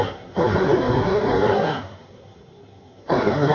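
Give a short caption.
Gas brazing torch flame blowing steadily as it heats copper parts.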